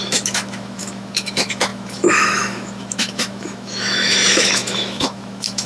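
Small clicks and rustles of a large plastic e-liquid bottle being handled at its cap, with two longer breathy sounds about two and four seconds in, over a faint steady hum.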